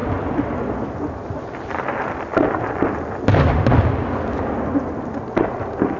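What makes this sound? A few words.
fireworks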